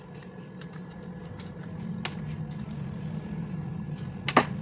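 A steady low machine hum that grows slightly louder, with scattered light clicks and a sharp click near the end as eyeglasses are taken off.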